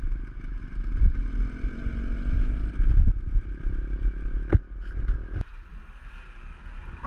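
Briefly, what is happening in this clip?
Enduro dirt bike engine running and revving as it rides over a rough, rocky trail, with frequent knocks and rattles from the bumps.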